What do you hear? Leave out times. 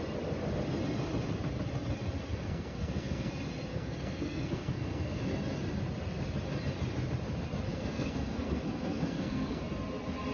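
Loaded freight cars of a fast Norfolk Southern freight train rolling past: a steady, loud rumble of steel wheels on rail with rapid clickety-clack over the joints.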